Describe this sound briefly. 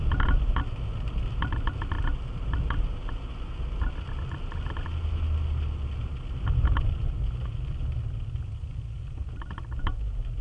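Car cabin noise while driving on a wet road: a steady low rumble of engine and tyres.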